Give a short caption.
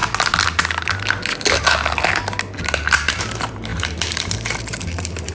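Thin plastic wrapping crinkling as it is peeled and pulled off a L.O.L. Surprise! Winter Chill toy ball, a dense run of crackles throughout.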